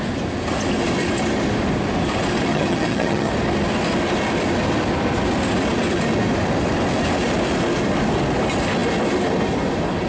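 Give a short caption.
CSX diesel freight locomotive sounding its air horn in long blasts, with a short one between, as it approaches, its engine rumbling underneath; the horn chord is lower in the last blast, after the locomotive has passed.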